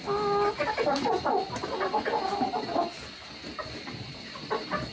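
Several domestic hens clucking and calling as they feed, with one short held call just after the start. The calls come thick in the first few seconds and thin out toward the end.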